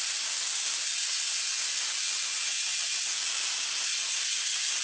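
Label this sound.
quench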